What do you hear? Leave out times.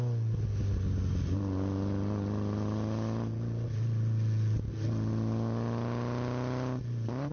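1959 Triumph TR3A's four-cylinder engine heard from the open cockpit, driven hard. The note climbs with the revs and drops sharply several times at gear changes.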